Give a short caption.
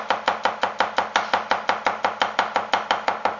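Chinese chef's knife rapidly slicing garlic cloves into thin slices on a wooden chopping block.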